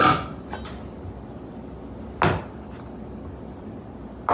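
Kitchen knife knocking on a cutting board while cubing a stick of butter: a few separate sharp knocks, the loudest just as it begins, then one about every two seconds.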